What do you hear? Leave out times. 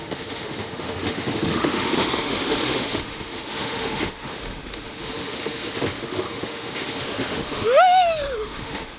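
The Cyclone's wooden roller-coaster train rattling and rumbling along its track, with wheels clattering and knocking over the rail joints.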